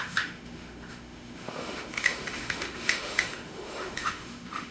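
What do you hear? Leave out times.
Clicks and knocks of plastic slot cars and the hand controller being handled on the track.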